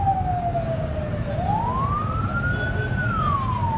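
Wailing siren with a slow cycle: it falls, climbs to a peak about three seconds in, then falls again, over the low running of a crowd of motorbikes rolling past.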